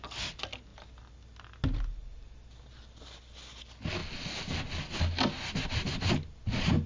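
A trigger spray bottle squirts cleaner a few times, and a dull thump follows about two seconds in. From about four seconds on, a cloth rubs back and forth over the sanded surface of a plastic kerosene can.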